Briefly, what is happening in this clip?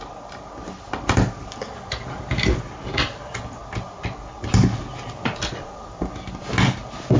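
K'nex plastic rods and connectors snapping and clicking together, with light knocks of the pieces on a wooden table, in irregular single clicks.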